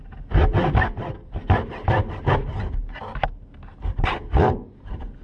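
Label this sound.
hand saw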